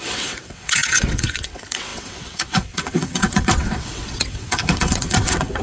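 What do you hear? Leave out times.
Handling noise: keys rattling in the lock of a Hornady lockbox.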